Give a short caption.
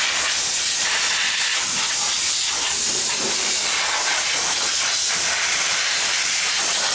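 Dry vapor steam cleaner hissing continuously as it jets superheated, low-moisture steam (about 250°F, 5–10% moisture). The hiss swells and eases, briefly dipping a few times.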